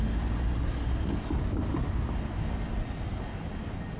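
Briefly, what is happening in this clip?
Outdoor road ambience.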